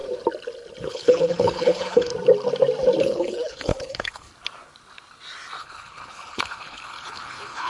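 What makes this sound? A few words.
water splashing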